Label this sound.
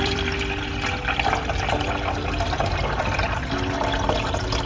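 water pouring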